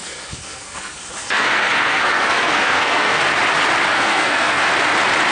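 Hailstorm with heavy rain pouring down, at first a softer patter with a few sharper hits, then abruptly much louder about one and a half seconds in, a dense, steady hiss of downpour.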